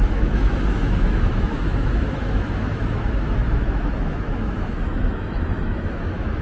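Steady city street traffic: cars running along the boulevard, heard as a continuous even noise with no single event standing out.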